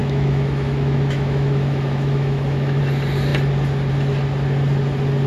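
Steady low hum with a few overtones, room noise from an appliance or fan, with two faint taps about one and three and a half seconds in as the handmade paper journal is handled.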